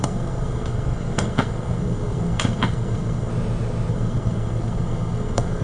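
About six faint, sharp clicks of computer controls, scattered irregularly over a low steady hum in otherwise near silence.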